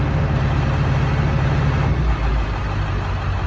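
Ford 7.3 L Power Stroke turbo-diesel V8, fitted with larger aftermarket injectors, idling steadily. It has just been switched from the stock tune, which makes it idle a little rough with these injectors, to the Hydra tune. The low rumble shifts about two seconds in.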